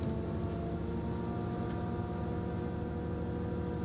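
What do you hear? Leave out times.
Diesel railcar engine running under power, heard from inside the passenger compartment.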